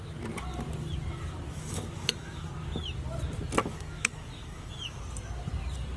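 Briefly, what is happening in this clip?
Chickens clucking and peeping in short repeated calls, with scattered sharp clicks and taps of a knife on a wooden chopping block and of a metal spoon against a ceramic bowl.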